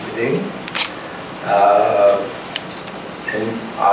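Short phrases of speech with pauses between them, and a sharp click about a second in.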